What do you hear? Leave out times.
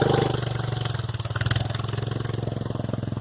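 UD-15 single-cylinder four-stroke engine of a homemade mini tractor running with a steady, rapid firing beat as the tractor drives across grass.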